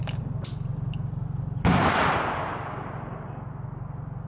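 A single gunshot from another shooter on the range about two seconds in, a sharp crack whose echo dies away over about a second and a half. Before it come a few light metallic clicks as spent cases are pushed out of a small revolver cylinder.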